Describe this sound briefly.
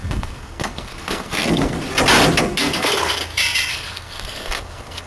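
Irregular knocks, clicks and bursts of scraping, rustling noise against a bare steel electrical cabinet.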